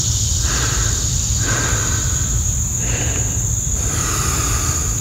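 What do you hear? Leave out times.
Steady high-pitched insect drone.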